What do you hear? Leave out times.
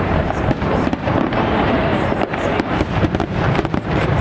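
Aerial fireworks going off in quick succession: a dense run of bangs and crackles over a continuous rumble.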